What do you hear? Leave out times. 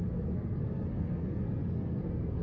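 Airbus A320 cabin noise on the ground after landing: a steady low rumble from the CFM56 engines and the rolling aircraft.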